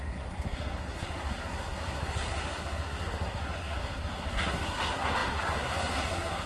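Two Jeep Wranglers approaching slowly along a snowy dirt trail: faint engine rumble and tyre noise that swells about four and a half seconds in as they draw nearer.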